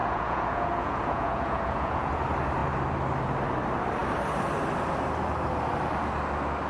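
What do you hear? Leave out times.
Heavy truck engines running steadily.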